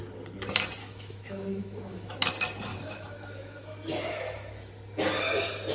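Indistinct voices and a few sharp clicks over a steady low hum.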